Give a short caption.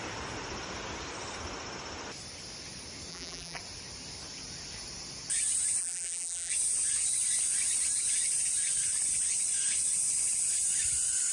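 Steady high-pitched shrill of a summer insect chorus in woodland.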